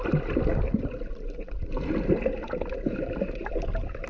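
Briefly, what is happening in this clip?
Muffled underwater sound picked up by a camera held below the surface: water sloshing and gurgling around it over a steady low hum. Now and then there is a sharp knock.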